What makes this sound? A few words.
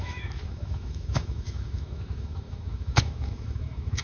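hoe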